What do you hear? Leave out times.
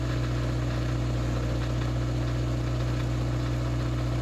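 21 kW diesel generator starting on its automatic start sequence.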